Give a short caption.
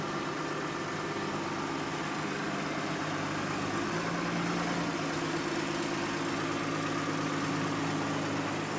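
The diesel engine of a 1996 John Deere 710D backhoe loader idling steadily.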